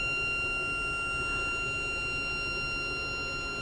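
Stepper motor of a Stepcraft 840 CNC driving the gantry along the X-axis lead screw: a steady high-pitched whine with evenly spaced overtones.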